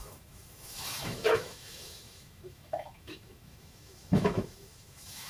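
Two short knocks about three seconds apart, each with light rustling around it: small objects, such as a paint cup, being handled and set down on a covered work table.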